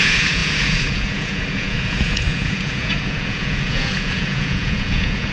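Sea water splashing and settling after a scuba diver's jump entry, the spray hiss fading over the first second or so. Under it runs a steady low rumble from the dive boat.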